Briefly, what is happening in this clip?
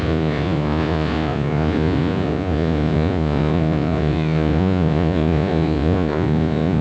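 A truck engine running steadily, with voices in the background.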